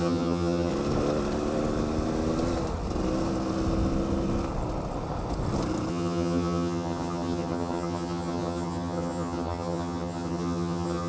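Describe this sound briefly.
Dual-sport dirt bike engines running, one close by at a steady idle-like note whose pitch steps up and down now and then as other bikes come up along the gravel.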